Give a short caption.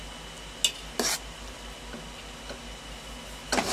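A metal spoon scraping and stirring cooked biryani rice in a metal pot: a few short scrapes.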